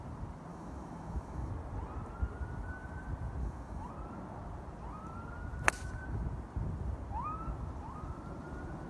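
A golf club strikes a ball about six seconds in, a single sharp crack. Behind it, wind rumbles on the microphone and a short rising whistle repeats every second or two.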